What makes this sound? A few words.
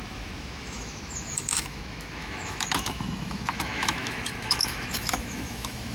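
plastic handling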